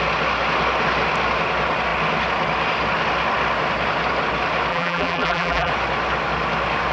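BR Class 42 Warship diesel-hydraulic locomotive running steadily close by, its twin Maybach diesel engines giving an even, low pulsing drone.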